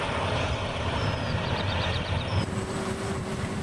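Tractor engine running steadily under load while pulling a large multi-furrow reversible plough through soil, a low rumble with a noisy wash above it. A few faint high chirps and a quick run of ticks come in the first half, and the sound changes a little over halfway through.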